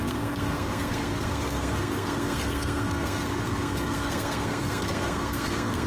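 Steady kitchen hum with a rushing noise under it and a few faint ticks.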